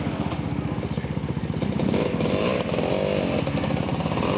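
A sport quad ATV's engine running as it comes down the slope toward the listener. About two seconds in it grows a little louder and its pitch starts rising and falling with the throttle.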